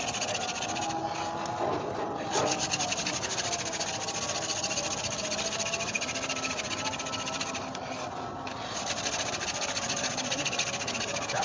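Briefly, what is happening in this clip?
Wooden hand-drill spindle spun fast back and forth in the notched socket of a wooden hearth board: a steady dry rubbing, wood grinding on wood.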